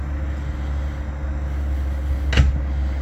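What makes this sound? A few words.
tram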